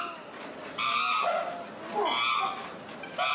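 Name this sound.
animal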